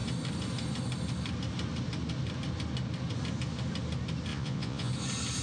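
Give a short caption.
Cab noise of an FS E.656 electric locomotive rolling slowly: a steady low rumble from the motors and running gear, with many small clicks throughout.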